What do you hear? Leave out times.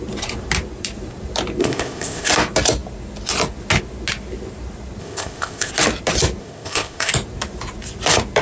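Tarot cards being drawn from the deck and laid down on a cloth-covered table: scattered light clicks and taps.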